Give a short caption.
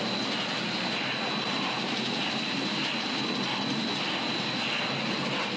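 Puffed corn snack production line running, its single-roller flavoring drum turning as puffed snacks pour from its mouth: a steady mechanical din with a constant high whine over it.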